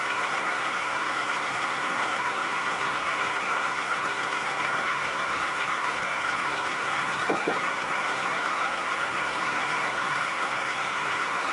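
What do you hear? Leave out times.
Steady, unchanging drone of a motor running.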